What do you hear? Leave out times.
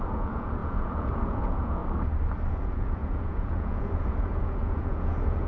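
Car travelling at highway speed: a steady rumble of tyres on the road surface and the engine, unbroken throughout.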